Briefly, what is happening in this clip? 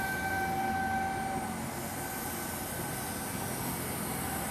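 InterCity 125 high-speed train pulling into a station platform.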